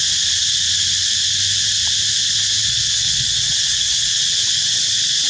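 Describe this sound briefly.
A loud, steady insect chorus: a continuous high-pitched buzz that does not let up, with a few faint ticks.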